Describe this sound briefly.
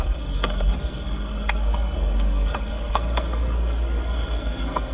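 Stiff plastic packaging crackling and clicking as a knife is worked out of its sleeve.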